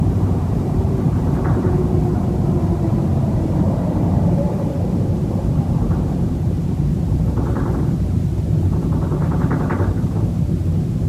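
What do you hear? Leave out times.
Steady low background rumble, room tone, with a few faint brief scuffs scattered through it.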